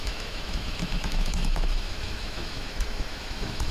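Typing on a computer keyboard: scattered, irregular key clicks.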